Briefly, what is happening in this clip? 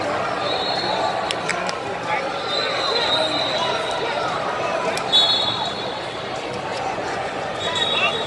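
Wrestling-arena crowd noise: constant babble and shouting voices.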